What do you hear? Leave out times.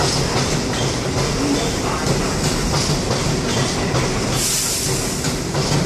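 New York City Subway R62A train cars rolling past along an elevated platform: a steady rail rumble with the wheels clacking over rail joints.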